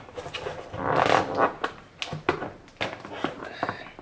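A package being opened by hand: a longer tearing, rustling sound about a second in, then several short crinkles and clicks as the packaging is handled.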